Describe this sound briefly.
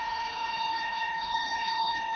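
Two short bursts of noise.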